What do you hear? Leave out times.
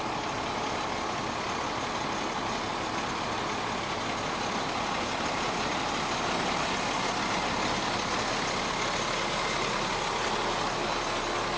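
A 2003 International 4300 truck's DT466 diesel engine idling steadily.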